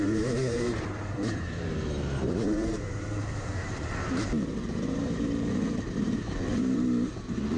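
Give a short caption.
Yamaha 250 two-stroke dirt bike engine revving hard and falling off again and again as the rider pins the throttle out of turns and shuts off before corners and jumps.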